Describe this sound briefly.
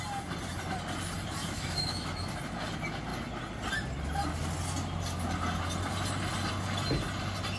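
Shantui crawler bulldozer's diesel engine running under load, with squeaks and clanks from its steel tracks and occasional sharp knocks.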